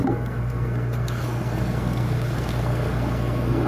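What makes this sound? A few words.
pouring liquid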